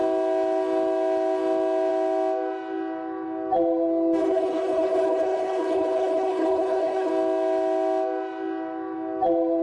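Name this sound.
goal horn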